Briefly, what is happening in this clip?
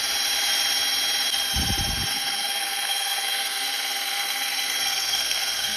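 Cordless drill running at a steady speed, spinning a black foam finishing-polish pad against a glossy 3D-printed helmet.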